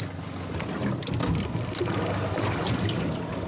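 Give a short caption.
Sharp clicks and knocks as the plug on a trolling motor is handled, over water splashing about the boat.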